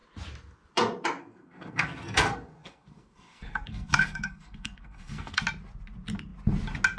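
A run of separate clicks and light metallic knocks as a screwdriver works the quarter-turn Dzus fasteners on an aluminium race-car bonnet and the bonnet-mounted air cleaner is handled.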